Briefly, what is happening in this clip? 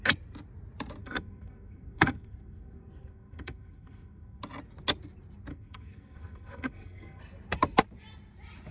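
Sharp metallic clicks and light scraping as a flat screwdriver pries a small metal retaining pin out of a Toyota Camry centre-console armrest hinge.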